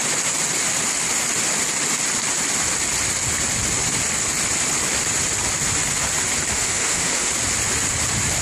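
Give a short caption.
Mountain creek rushing and splashing over granite rocks in a steady flow.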